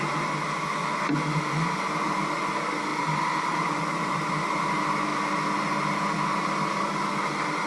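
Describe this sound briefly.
Steady background hum and hiss in a small kitchen, broken by a few light clinks of a utensil against a pan or bowl.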